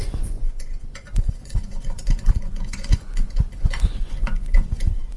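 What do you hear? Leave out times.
Scattered small clicks and taps of a screw and a metal adapter plate being fitted by hand to a Razor MX650 electric dirt bike's frame bracket, over dull low bumps of handling.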